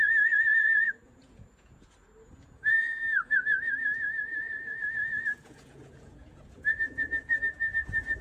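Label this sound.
whistle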